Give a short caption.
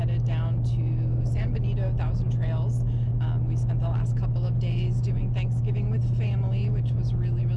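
Steady low drone of a truck driving, heard inside the cab, with a woman talking over it.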